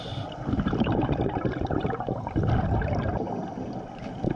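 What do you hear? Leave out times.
Scuba regulator breathing recorded underwater.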